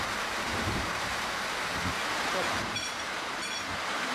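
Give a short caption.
Heavy rain falling and streaming off a roof edge, a dense steady hiss.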